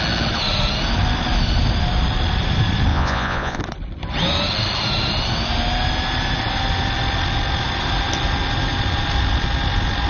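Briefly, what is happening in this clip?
RC car's motor whining, recorded from on board the car: the pitch glides up and holds several times as it speeds up, over a constant rumble of the tyres on asphalt.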